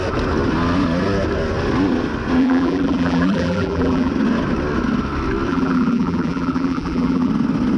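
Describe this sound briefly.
Honda CR250 two-stroke dirt bike engine, heard from on board while riding: revs rise and fall over and over as the throttle is worked, over a steady rush of wind and tyre noise.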